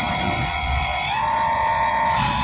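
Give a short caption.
Radio-controlled scale Kobelco SK200 hydraulic excavator running, its electric hydraulic pump giving a steady high whine while the upper body slews and the boom moves.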